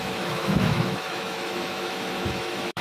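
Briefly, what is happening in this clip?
Belt grinder running with a stainless steel knife blade held against its abrasive belt: a steady grinding hiss over the machine's hum, with scattered low knocks.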